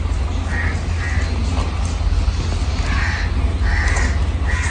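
A bird calling repeatedly, about five short harsh calls spaced irregularly, over a low steady rumble.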